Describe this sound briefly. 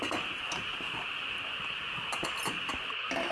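Scattered light clicks and knocks of chopsticks, skewers and dishes on a table while eating, over a steady high hiss.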